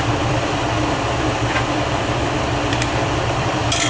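Bench-mounted glassworking torch burning with a steady rushing hiss. A few faint ticks sound over it, and a brief clink about three and a half seconds in.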